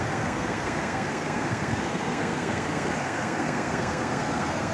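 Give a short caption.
Steady rushing of water cascading over a low ledge, an even, unbroken roar of falling water.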